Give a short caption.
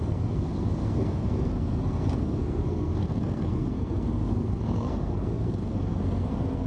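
Motorcycle engines of a large pack of cruiser bikes running at low speed, the nearest bike's exhaust note steady throughout.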